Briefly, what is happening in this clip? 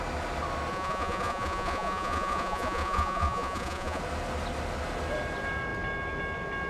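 A heavy truck-mounted crane's diesel engine runs steadily while it lifts a derailed centerbeam flatcar.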